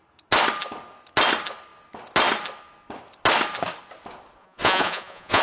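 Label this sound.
pistol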